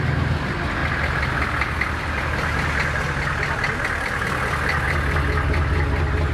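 Hummer H1's V8 engine idling steadily at close range, with crowd chatter behind it.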